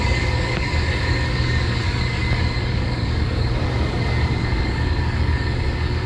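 Steady machinery drone of a commercial hydronic boiler room, with circulating pumps running: a constant low hum and a faint steady high whine over it.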